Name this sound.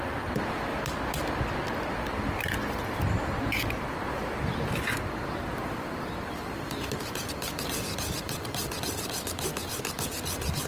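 food preparation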